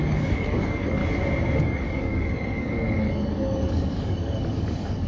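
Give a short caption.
CAF Urbos 3 tram running along street track, heard from the driver's cab.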